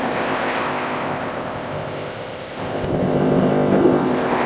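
Ocean surf breaking and washing onto a sandy beach in two swells, the second louder.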